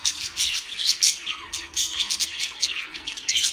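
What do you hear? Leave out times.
A flock of budgerigars chattering and warbling in a dense, unbroken stream of high chirps and squawks.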